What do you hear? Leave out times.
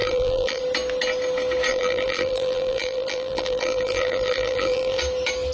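Chipping hammer knocking the slag off a fresh stick-weld bead on steel: quick, irregular metallic taps, with a fast run of taps late on before they stop.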